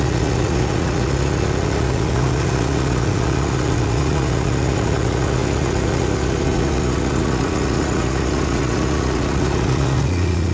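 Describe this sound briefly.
An ATV engine running steadily as it is ridden, heard from on board.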